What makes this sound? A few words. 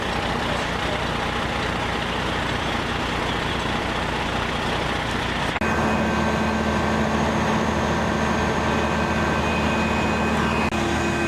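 fire truck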